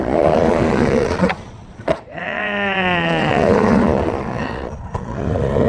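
Skateboard wheels rolling on a concrete bowl wall. The rolling stops about a second in and is followed half a second later by a sharp clack, like the board coming off the wall and landing. A drawn-out tone falling in pitch follows before the rolling picks up again, with one more click near the end.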